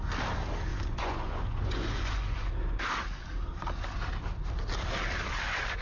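Hand tools scraping through wet concrete in uneven strokes: a rake dragged through the fresh mix, then a steel hand trowel pushed along the slab's edge against the curb.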